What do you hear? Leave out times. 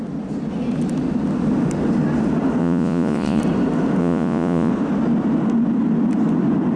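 Athens Metro train leaving the station into the tunnel.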